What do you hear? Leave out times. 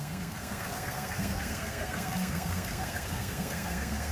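Battered chicken pieces deep-frying in large woks of hot oil, sizzling and bubbling steadily.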